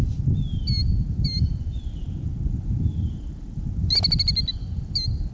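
Killdeer calling: a series of shrill, high notes and short downslurred calls, with a louder trilled call about two-thirds of the way in. A low wind rumble on the microphone runs underneath.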